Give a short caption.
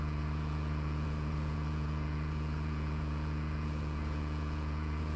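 Deutz six-cylinder 7.1-litre diesel engine of a tractor running steadily as it drives with a snowplow.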